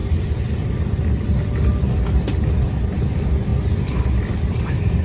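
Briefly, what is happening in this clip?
Car driving slowly on a rough country lane, heard from inside the cabin: a steady low rumble of engine and tyres.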